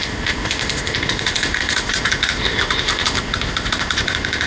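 Long acrylic nails tapping against front teeth: a quiet, quick, uneven run of light clicks.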